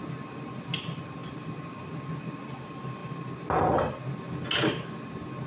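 A glass olive-oil bottle set down with a solid knock on a granite countertop, followed about a second later by a lighter clink, over a faint steady hum.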